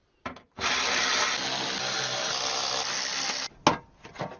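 A power tool with a T30 Torx socket runs steadily for about three seconds, backing out screws from the engine-bay shroud. A short click comes just before it, and a sharp knock just after it stops.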